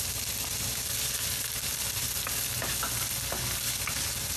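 Diced onion sizzling in hot oil in a stainless-steel wok as it starts to sauté, stirred with a wooden spatula. A steady hiss is broken by scattered short crackles.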